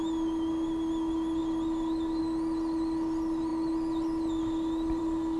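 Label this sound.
electrical hum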